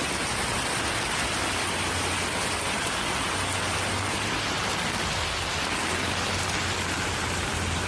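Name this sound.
rain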